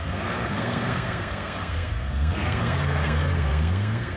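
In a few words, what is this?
car engine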